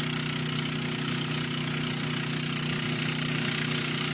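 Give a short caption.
Motorboat engine running steadily at cruising speed, a constant low drone with a steady rushing hiss above it.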